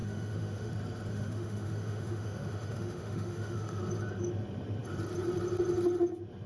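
Metal lathe running, its motor and gearing humming steadily while an 8 mm toolbit in a diamond tool holder cuts the end of a spinning metal bar. The cutting noise grows louder and then drops off sharply near the end.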